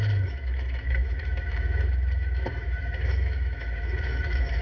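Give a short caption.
Polaris RZR 1000 side-by-side's 999 cc parallel-twin engine and drivetrain heard from inside the open cab while crawling slowly over rocks.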